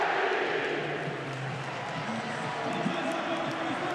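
Football stadium crowd: a steady wash of many voices, with a few single voices faintly audible within it in the second half.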